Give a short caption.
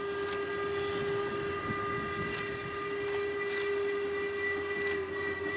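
Whistle of Sri Lankan Railways steam locomotive B2b 213 blowing one long, steady blast.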